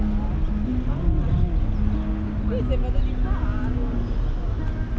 Berlin: Vermessungspunkt Maybachufer / Bürknerstraße - Klangvermessung Kreuzkölln ::: 29.05.2012 ::: 13:13
Berlin, Germany